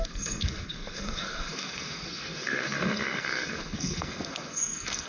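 A distant animal call, one drawn-out pitched note of under a second about halfway through. About four and a half seconds in comes a sharp click and a brief whoosh as a baitcasting reel is cast.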